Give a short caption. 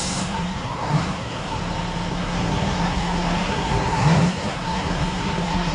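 Semi-truck's Cummins ISM diesel engine idling steadily, heard from inside the cab.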